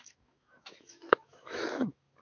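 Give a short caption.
Mouth sounds of people eating chicken on the bone with their hands: soft chewing, biting and lip-smacking clicks.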